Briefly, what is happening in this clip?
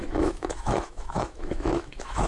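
Hard ice being bitten and chewed right at a clip-on microphone: dense, rapid crunching that goes on with only brief pauses.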